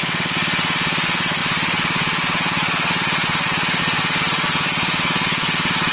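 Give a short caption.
Weima WM 900 7 hp tiller with rotary tines running steadily, a constant engine noise that does not rise or fall.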